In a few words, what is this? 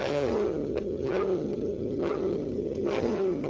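motorcycle exhaust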